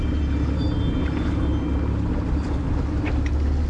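A boat motor running steadily with a low hum, wind noise over it.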